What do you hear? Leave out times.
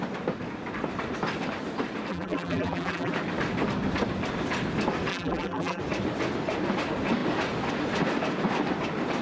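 Train running, heard from an open carriage window: wheels clattering steadily over rail joints.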